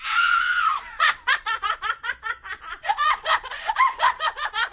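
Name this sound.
laughter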